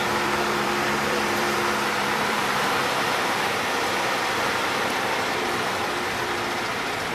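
A vehicle driving on a gravel road, its engine hum mixed with a steady rush of tyre and road noise. The engine hum fades about three seconds in while the road noise goes on.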